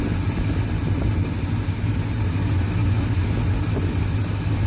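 1987 Chevy square-body pickup's engine idling steadily, heard from under the hood.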